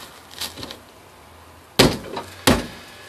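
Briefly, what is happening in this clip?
Hand tool striking a car's sheet-metal body again and again to cut an access hole to the transmission: a few scattered blows.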